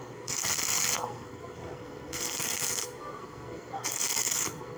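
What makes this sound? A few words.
arc welder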